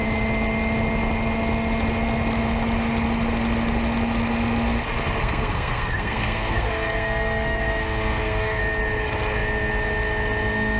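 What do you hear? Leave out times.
Nissan Sentra race car's four-cylinder engine heard from inside the cabin, pulling hard under full throttle with its pitch rising.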